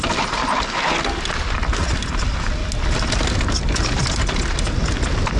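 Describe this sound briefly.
Norco Range VLT electric mountain bike descending fast over dirt and rock: wind rumbling on the action-camera microphone, tyres crunching over the trail, and frequent knocks and rattles from the bike as it hits rocks and bumps.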